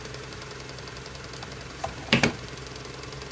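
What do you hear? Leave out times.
A steady low mechanical hum with a fast, faint ticking, from a small motor running in the workroom.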